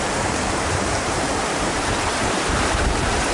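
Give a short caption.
Steady rushing noise of wind buffeting the microphone, mixed with shallow stream water running over rocks.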